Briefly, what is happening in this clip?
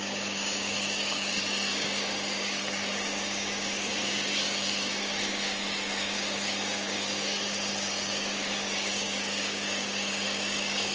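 Hot air gun blowing steadily on a phone's glass back panel: a continuous airy hiss with a steady low hum from its fan.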